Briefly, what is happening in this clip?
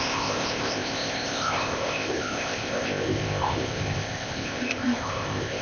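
Steady hiss of disinfectant spraying from hose nozzles over the low hum of a motor-driven sprayer pump, with faint voices.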